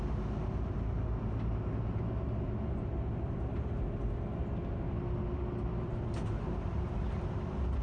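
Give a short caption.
Volvo bus running steadily at road speed, heard inside the cabin: a constant engine hum mixed with tyre and road noise, with a couple of short clicks.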